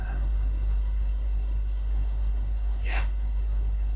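Steady low electrical hum and hiss from the recording microphone, with a short hummed vocal sound at the start and a brief breath-like hiss about three seconds in.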